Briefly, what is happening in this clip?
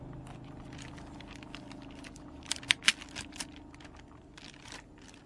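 Plastic bags crinkling and hard plastic gummy molds clicking as they are handled.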